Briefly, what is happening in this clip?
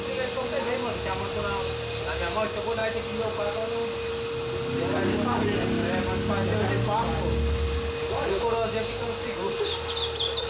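Steady hum of an electric hair clipper running, with voices in the background.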